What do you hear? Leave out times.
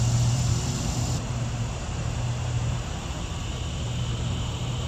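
Steady high-pitched insect chorus over a low steady hum.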